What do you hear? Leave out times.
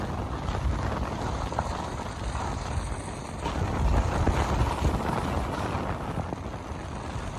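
Wind rumbling on the microphone of a camera carried by a skier on a downhill run, together with the hiss of skis sliding and carving on groomed snow.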